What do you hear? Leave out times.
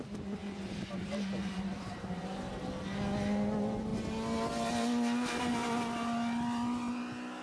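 Fiat Punto Abarth race car's engine revving hard, its pitch repeatedly rising and dropping as it accelerates and shifts through the gears on track.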